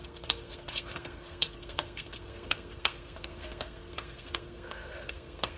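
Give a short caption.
Sneakers tapping and scuffing on a concrete patio in quick footwork steps.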